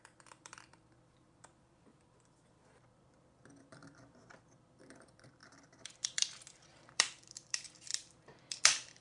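Hard 3D-printed plastic parts being worked and handled: faint scraping and small clicks while support material is cleaned off, then from about five and a half seconds in, sharp clacks as the printed wheels knock together.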